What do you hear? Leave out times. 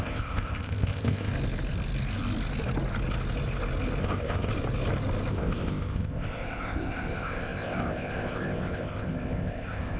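Wind buffeting an action camera's microphone on a moving electric mountain bike, with tyre and trail noise from riding over dirt and leaf litter.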